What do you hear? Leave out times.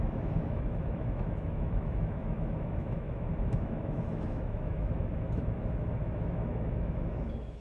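Steady engine and road rumble of a car driving, heard from inside the cabin.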